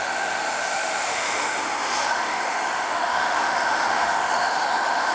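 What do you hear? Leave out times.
Handheld hair dryer blowing steadily: a constant rush of air with a thin, steady whine from its motor.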